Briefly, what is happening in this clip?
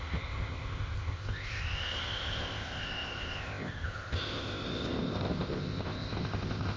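Honda ST1300's V4 engine running while the motorcycle is ridden, a low steady drone with a whine that rises and falls in pitch with road speed.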